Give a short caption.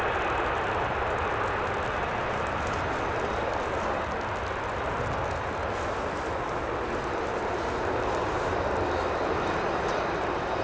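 Jet engine noise from a landing Boeing 787-9: a loud, steady rush over a low rumble, with a faint high whine at times.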